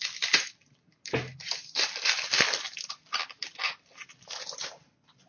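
Upper Deck hockey card pack wrapper torn open and crumpled by hand: crackly rustling in irregular runs, with a short pause about a second in, stopping about five seconds in.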